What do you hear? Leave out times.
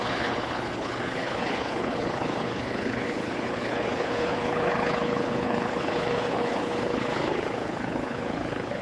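Eurocopter EC135T2+ police helicopter running, its twin Turbomeca Arrius turboshafts and main rotor at flight power as it hovers just above the ground and settles onto its skids. A steady whine runs through it.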